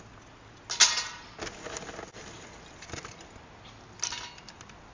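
Lumps of charcoal dropped into a Firebox folding metal camp stove, clattering and clinking against the metal in a few separate drops, the loudest about a second in.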